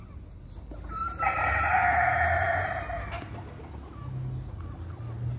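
A rooster crowing once: one long call starting about half a second in and lasting about two seconds.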